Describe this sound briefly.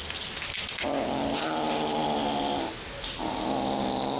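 Kitten growling low over its prey.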